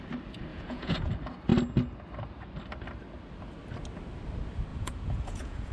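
Scattered small clicks and knocks of a gloved hand working among the plastic electrical and vacuum connectors under a diesel engine's inlet manifold, with one louder knock about one and a half seconds in.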